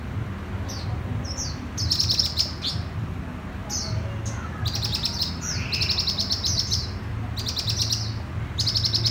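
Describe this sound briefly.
Caged red sunbirds singing.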